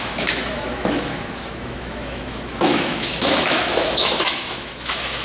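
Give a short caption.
Sword blows in SCA heavy armored combat: rattan swords striking shields, helmets and armor in quick, irregular hits, ringing in a large hall.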